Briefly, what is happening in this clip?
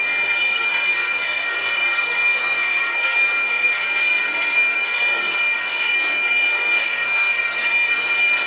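Coal hopper cars rolling past on the rails: steady wheel-and-rail noise carrying a constant high-pitched squeal, with rhythmic clicking from the wheels.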